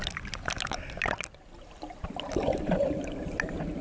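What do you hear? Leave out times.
Underwater bubbling and gurgling of scuba divers' exhaled air, recorded by a camera underwater, with many scattered clicks and a low hum.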